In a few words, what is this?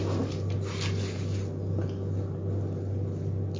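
food handling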